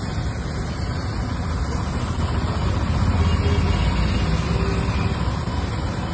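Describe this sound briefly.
Steady bubbling and hissing of a large wok of potato chips deep-frying in oil over a gas burner, a continuous low, even noise.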